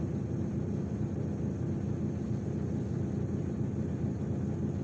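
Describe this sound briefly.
MAZ-103 city bus engine running steadily under way, heard from inside the bus, with a steady low drone.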